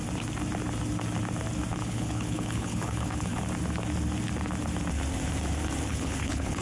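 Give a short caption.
Freezing rain falling, with many small sharp ticks of drops striking hard, icy surfaces. A steady low hum runs underneath.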